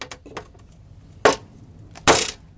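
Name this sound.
hammer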